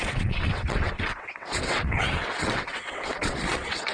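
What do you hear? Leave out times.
Footsteps wading through knee-deep snow.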